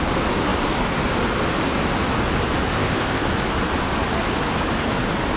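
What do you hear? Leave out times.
Mountain stream rushing over rocks and boulders: a steady, loud rush of white water.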